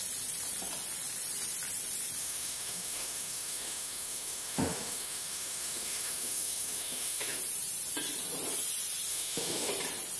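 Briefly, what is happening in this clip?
Shrimp, egg and greens sizzling in a hot aluminium wok, with a metal spatula scraping and clacking against the pan as the stir-fry is turned.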